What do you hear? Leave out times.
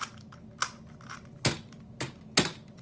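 Irregular sharp plastic clicks and clacks of a GAN 249 v2 2x2 speedcube being turned by hand, most of them in the first two-thirds.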